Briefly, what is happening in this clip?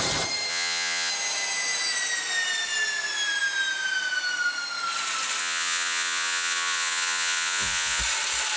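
Small gas turbine engine shutting down.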